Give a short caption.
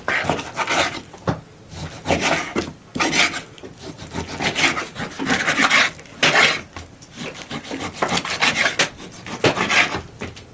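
Kitchen knife slicing raw pork on a wooden cutting board.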